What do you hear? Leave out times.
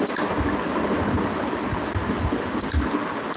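Computer mouse clicking, about a dozen sharp clicks at irregular intervals, several in quick pairs, over a faint steady hiss.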